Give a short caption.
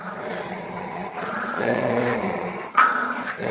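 Dogs growling in long rumbling stretches as they tug a plush toy back and forth: play growling, part of the game rather than aggression.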